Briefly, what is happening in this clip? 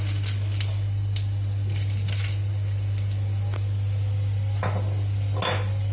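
Whole spices (fennel seeds, bay leaves, cinnamon stick, cloves) dropped from a small ceramic dish into a metal kadai: light scattered ticks and a few sharp clinks.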